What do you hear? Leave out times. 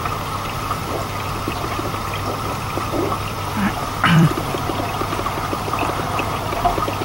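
Miele front-loading washing machine in its first rinse, the drum turning a soaked duvet with water sloshing and splashing over a steady low hum.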